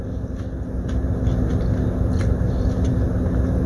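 Close-up chewing of a piece of milk chocolate with pretzel bits, with faint scattered crunches, over a steady low hum inside a car.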